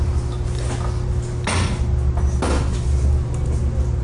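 Two sharp knocks about a second apart, over a steady low hum.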